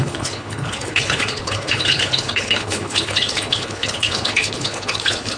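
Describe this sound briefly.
Hot oil crackling and sizzling in a frying pan.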